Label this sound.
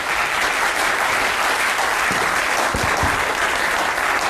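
audience applause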